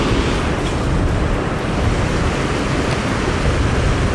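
Water pouring over a concrete spillway weir: a steady rushing roar.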